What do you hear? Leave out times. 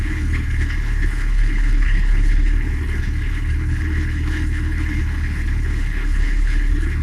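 Mariner outboard motor running steadily at cruising speed: an even low engine drone with a fainter higher whine.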